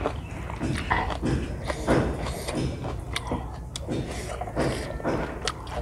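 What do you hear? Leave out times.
Close-up chewing of a mouthful of rice and curry, with irregular mouth smacks and clicks, along with fingers mixing rice on a metal plate.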